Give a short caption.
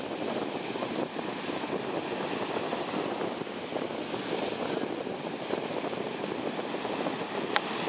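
Surf breaking and washing up a sandy beach: a steady rush of waves and foam.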